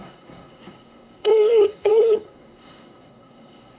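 Telephone ringback tone on an outgoing call that is still connecting: one British-style double ring, two short steady tones in quick succession about one and a half seconds in.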